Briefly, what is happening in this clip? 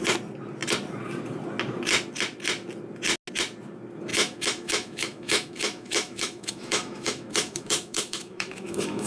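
Kitchen knife dicing carrot on a plastic cutting board.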